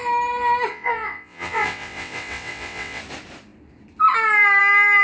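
A young child crying: a long, high, held wail that breaks and falls, then ragged sobbing breaths, then a second long wail.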